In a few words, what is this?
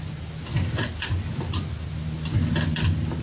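lathe cross slide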